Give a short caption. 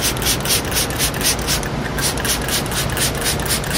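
Hand trigger spray bottle squirting liquid cleaner onto a painted truck door.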